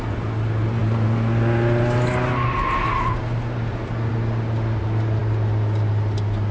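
Peugeot 306 S16's 2.0-litre four-cylinder engine running steadily under load at track speed, heard from inside the cabin, with a short rising squeal about one and a half to two and a half seconds in.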